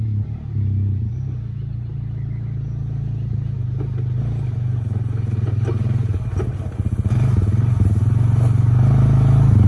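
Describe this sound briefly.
Honda ATV's engine running as it is ridden across grass toward the listener, growing steadily louder as it comes closer.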